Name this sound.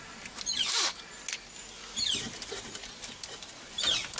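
impact driver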